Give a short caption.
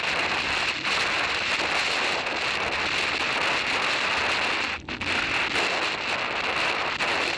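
Loud, steady wind rush buffeting the microphone of a camera on a bicycle coasting fast downhill, with a couple of brief lulls.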